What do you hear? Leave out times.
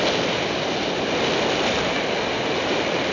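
Wind rushing over the camera microphone together with skis hissing on groomed snow during a fast downhill run.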